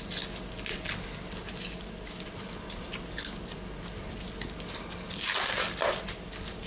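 Clear plastic wrapping being crinkled and pulled off a metal dart by hand. A few light crackles, then a louder burst of rustling and tearing about five seconds in.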